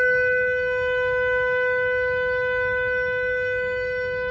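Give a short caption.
Federal Signal Modulator 6024 siren sounding the all clear.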